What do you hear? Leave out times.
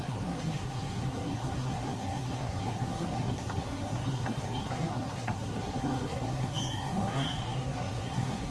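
Steady low machine hum, like a motor or engine running, with a few faint clicks scattered through it.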